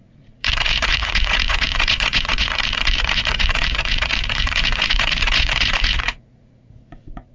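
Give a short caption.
Fast, continuous typing on a Monsgeek M1V3 mechanical keyboard with Akko V3 Cream Blue Pro tactile switches and Akko silent PBT keycaps.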